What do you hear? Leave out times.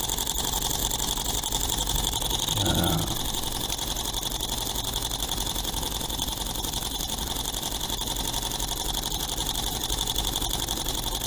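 Small model hot-air Stirling engine running steadily on its spirit-burner flame, its piston and spinning flywheel making a fast, even mechanical ticking, heard close up.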